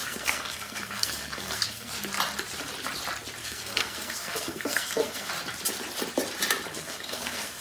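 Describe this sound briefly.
Several puppies eating kibble together from plastic bowls: faint, irregular small clicks of chewing and of food and muzzles knocking against the bowls.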